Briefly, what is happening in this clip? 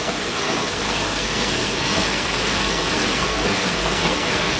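Steady rush of water flowing through the pipework of a YCM-02 combi drum filter during a flow test.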